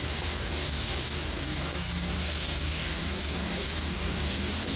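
Chopped tomato, onion and garlic sizzling steadily in hot oil in a nonstick wok, with a few faint clicks of a spatula stirring them.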